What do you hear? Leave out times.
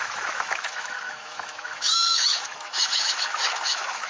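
Water rushing and splashing past the hulls and foils of a small radio-controlled hydrofoil trimaran under sail.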